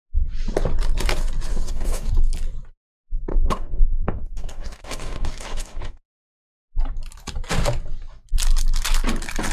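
Cardboard trading-card box being torn open and its foil card packs pulled out and ripped, with crinkling foil and tearing paper in three bursts.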